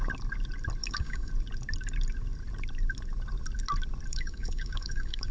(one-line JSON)
{"title": "Ąžuolija, Lithuania, underwater", "date": "2022-03-26 13:10:00", "description": "Hydrophone in the river", "latitude": "55.46", "longitude": "25.58", "altitude": "119", "timezone": "Europe/Vilnius"}